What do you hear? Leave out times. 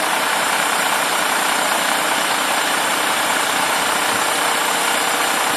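Recovery truck's diesel engine running steadily, powering the crane as it hoists a wrecked car onto the flatbed.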